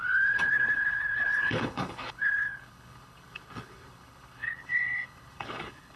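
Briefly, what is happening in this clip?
A person whistling a few short notes.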